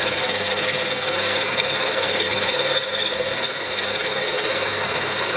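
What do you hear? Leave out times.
Myford Super 7B lathe running steadily while an inserted-tip parting tool cuts dry into a spinning aluminium bar, with a faint steady whine on top.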